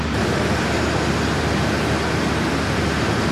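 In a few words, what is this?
machinery hum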